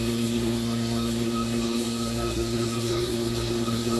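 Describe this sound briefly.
Hydraulic power unit of a large scrap-metal baling press running.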